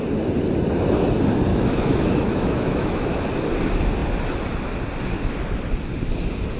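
Ocean surf washing onto a beach, with strong wind buffeting the microphone: a steady low rush with no distinct events.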